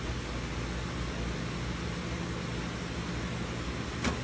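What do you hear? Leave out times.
Steady hum and hiss of a running machine, such as a room fan or air conditioner.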